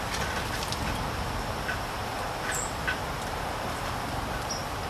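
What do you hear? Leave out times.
Steady patter of rain.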